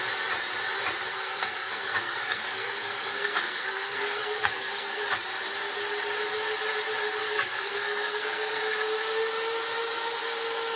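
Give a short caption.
Scattered knocks and clatter.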